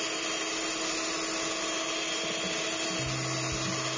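Handheld electric mixer running steadily at speed, its twin beaters churning a thick almond-flour cake batter.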